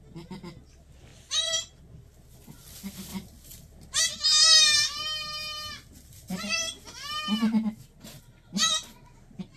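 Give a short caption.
A doe goat and her newborn twin kids bleating on and off. The calls are a dozen or so high, quavering bleats and short low calls, the doe talking to her kids for the first time.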